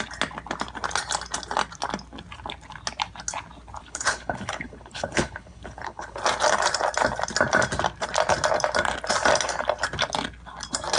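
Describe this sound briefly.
A corgi crunching dry kibble and nosing it around a stainless steel bowl, with a constant run of clicks and clinks against the metal.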